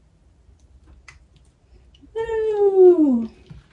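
A domestic cat meowing once: a single drawn-out call of about a second that falls in pitch, a little past halfway through.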